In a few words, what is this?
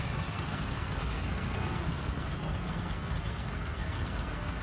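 tractor engine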